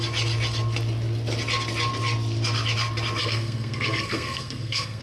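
Metal spatula scraping and stirring egg mixture in a metal wok, in quick repeated strokes, with one sharp metallic tap near the end.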